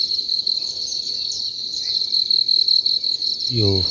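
Steady, high-pitched chorus of insects chirring, with a faster pulsing layer above it. A voice starts near the end.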